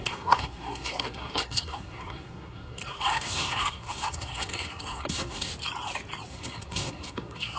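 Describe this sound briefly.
Freezer frost crunching in three bouts of quick, crackly crunches.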